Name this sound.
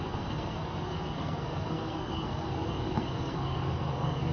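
mechanical hum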